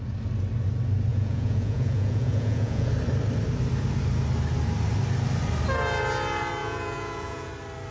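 Canadian National freight train's diesel locomotives approaching and passing with a heavy low engine rumble. About five and a half seconds in, the locomotive horn sounds, several tones together, sliding slightly down in pitch as it goes by.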